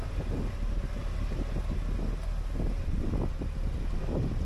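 Jeep driving a rough dirt trail: a steady low engine and drivetrain rumble, with irregular bumps and rattles as it jolts over the ground.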